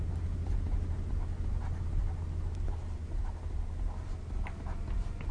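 Stylus writing on a tablet: faint taps and scratches, clearest in the second half, over a steady low electrical hum.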